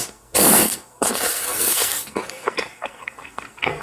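Close-miked slurping of rosé tteokbokki in a creamy sauce: two short, loud slurps in the first second and a longer one after. Quieter wet chewing with small mouth clicks follows.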